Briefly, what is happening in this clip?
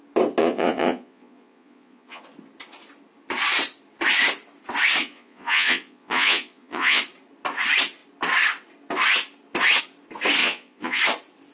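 Wallpaper being rubbed and smoothed against the wall with a sponge and hand tool. There are three short bouts of quick scrubbing.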